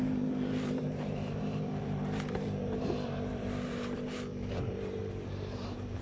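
A steady engine drone holding one pitch, easing off slightly near the end, with a few light knocks and rustles as gloved hands grip the wooden ladder rungs.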